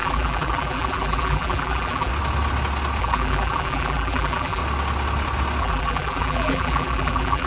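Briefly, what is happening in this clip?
A 2003 International school bus's DT466 straight-six diesel running as the bus pulls up and stops.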